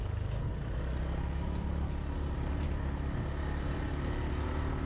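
Motorcycle engine running at a steady pace while being ridden along a rough dirt track, a loud, even low rumble.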